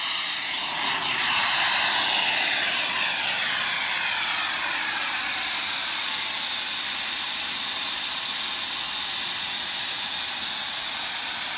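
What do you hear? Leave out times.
Steam rushing out of an 1899 Locomobile steam carriage's boiler during a blowdown: a loud, steady hiss of pressurised steam venting through the blowdown valve, purging scale and impurities from the boiler.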